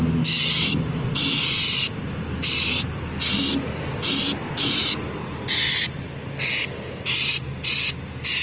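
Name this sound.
spray can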